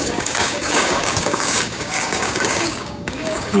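Aluminium foil crinkling and rustling as it is pulled open from around a grilled potato by hand, with sharp crackles, the loudest about half a second in, then quieter near the end.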